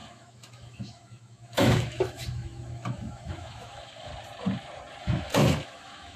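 Corded electric nail gun firing twice, about four seconds apart, each shot a sharp bang, as a drawer front is nailed onto a cabinet. Faint taps and clicks of handling come between the shots.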